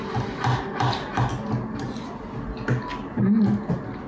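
Metal spoon and fork clicking lightly against plates while eating: a handful of scattered, sharp clicks.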